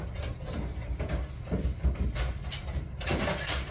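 White plastic clothes hangers clicking and children's clothes rustling as the garments are put on the hangers, a run of small clicks with a sharper one near the end.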